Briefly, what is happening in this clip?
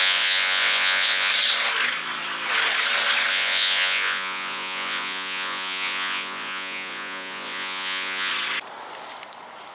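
Pressure washer running: a steady motor hum under the hiss of the water jet blasting a carved pumpkin apart.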